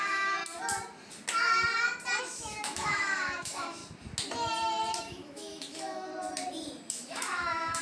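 Several young children singing together in high voices while clapping their hands, the sharp claps coming at uneven intervals.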